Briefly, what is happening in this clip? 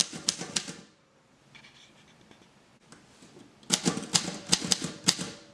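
Royal Model P portable typewriter being typed on.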